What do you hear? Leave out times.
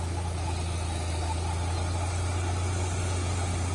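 Heavy diesel engine of earthmoving machinery running steadily with a deep hum. Its tone and level jump abruptly a few times.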